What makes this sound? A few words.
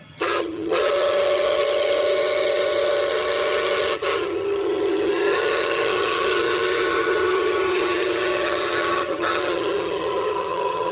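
train whistle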